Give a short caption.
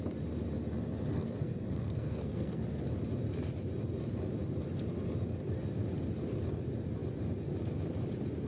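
Airliner cabin noise heard from a window seat: a steady, loud low rumble of the engines and wheels as the plane rolls along the ground after landing, with a faint steady hum.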